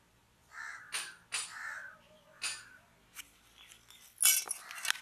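A crow cawing about three times. Near the end there are louder rustling and clicking noises.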